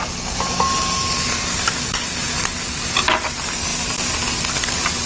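Mushrooms sizzling as they fry in olive oil in a skillet, a steady hiss. A few light ticks and taps sound over it, with one sharp click about three seconds in as an egg is cracked against a glass shaker.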